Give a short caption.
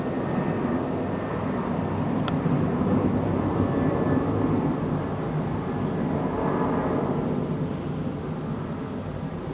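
Jet airliner flying overhead.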